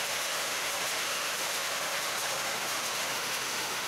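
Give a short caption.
Half-track tractor's diesel engine running steadily under load while it drives a PTO-powered round baler, whose pickup and bale chamber work continuously as they gather rice straw: a loud, even mechanical noise over a constant low hum.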